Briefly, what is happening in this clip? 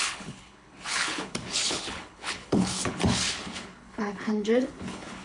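Cardboard shoebox being turned and slid by hand on a wooden tabletop: rubbing and scraping with a few sharp knocks.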